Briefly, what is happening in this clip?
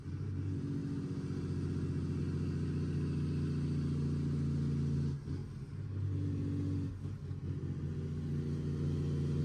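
ISX Cummins inline-six diesel of a dump truck pulling a full load of gravel, heard from inside the cab. The engine drones steadily, with three short drops in power as gears are changed.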